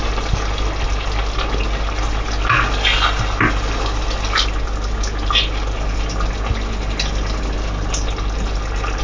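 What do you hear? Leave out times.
Hake pieces simmering in tomato sauce in a stainless steel pot, with bubbling and scattered knocks and scrapes of a wooden spoon against the pot as the fish is turned over.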